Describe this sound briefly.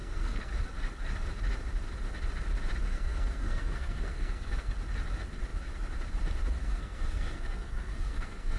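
Riding noise from a Xiaomi M365 electric scooter: wind buffeting the action camera's microphone over a steady low road rumble.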